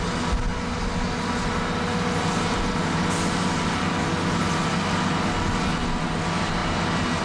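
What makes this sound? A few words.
farm machinery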